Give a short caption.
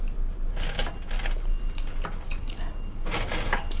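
Close-up chewing and lip-smacking of people eating steamed chicken momos.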